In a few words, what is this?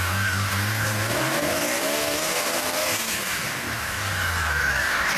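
jeep engine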